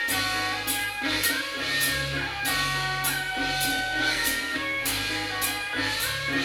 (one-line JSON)
{"title": "Beitou - Taiwanese Opera", "date": "2013-07-21 15:06:00", "description": "Taiwanese Opera, Sony PCM D50 + Soundman OKM II", "latitude": "25.14", "longitude": "121.49", "altitude": "19", "timezone": "Asia/Taipei"}